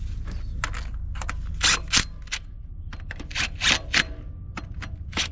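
Cordless impact driver running in several short bursts, interspersed with sharp clicks and knocks, as the bolts of the intake mounting plate are run in.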